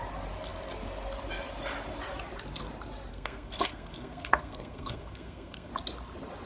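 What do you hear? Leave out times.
Close-up eating sounds of crispy fried chicken: the skin crunching as fingers pull the meat apart, and wet chewing, with scattered sharp crunchy clicks.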